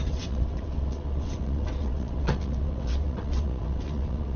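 Steady low rumble of an idling vehicle engine close to the microphone, with scattered light clicks and knocks, one sharper knock about halfway through.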